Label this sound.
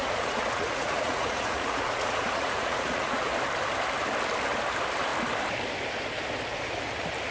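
stream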